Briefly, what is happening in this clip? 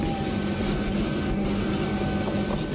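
Workshop vacuum cleaner running steadily with a constant whine, its hose sucking up grinding dust around the bench.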